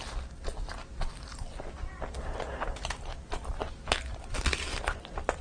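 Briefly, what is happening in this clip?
Close-miked eating sounds: crisp crunching bites of a raw red onion and wet, sticky chewing of luchi and chicken curry, full of small mouth clicks and smacks, over a steady low hum.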